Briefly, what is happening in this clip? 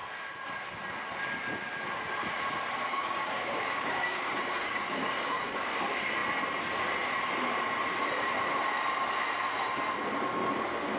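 Northern Ireland Railways Class 3000 diesel multiple unit pulling in and braking.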